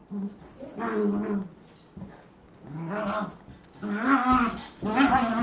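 Two small dogs play-fighting, growling and whining in several short bouts, busiest in the last second or two.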